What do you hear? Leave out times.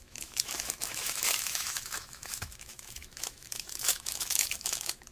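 Trading-card pack wrappers crinkling and tearing as packs are ripped open, and cards being handled, in irregular bursts of rustling.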